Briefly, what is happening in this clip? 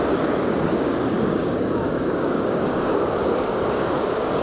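Steady rush of ocean surf breaking and washing up the sand at the shoreline, with wind noise on the microphone.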